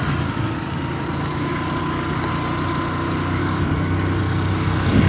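Motor scooter's engine running steadily at cruising speed, heard from the pillion seat, with a motorcycle's engine close behind and wind rushing on the microphone.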